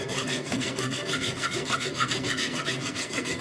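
Coarse 100/200-grit CBN lapping plate rasping along a knife blade in quick, short back-and-forth strokes, taking off the machine-grinding marks.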